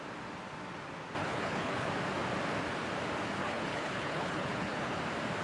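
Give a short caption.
Gravity-feed paint spray gun hissing steadily as it sprays a white base coat.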